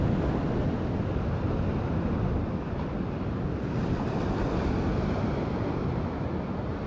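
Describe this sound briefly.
Ocean surf breaking and washing up the sand at the shoreline, a steady rushing wash.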